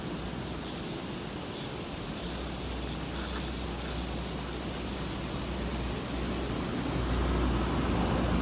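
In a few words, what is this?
insects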